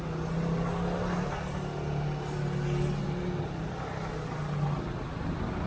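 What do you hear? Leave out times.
Motorcycle engine running at low speed in congested traffic, its note shifting up and down with the throttle, with the engine and road noise of trucks and a bus close alongside.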